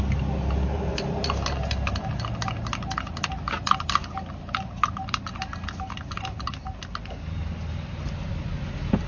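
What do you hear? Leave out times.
Clinking and tapping of cups and utensils at a street drinks stall.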